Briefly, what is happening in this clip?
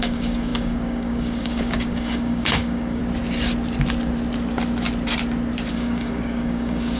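Foil trading-card packs being handled and torn open: scattered ticks and rustles of cards and wrapper.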